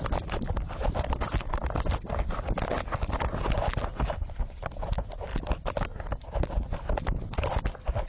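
A phone taped to a Rhodesian ridgeback's collar bumping and rubbing against the moving dog's neck and fur: a steady run of irregular knocks and scraping on the microphone, over a low rumble.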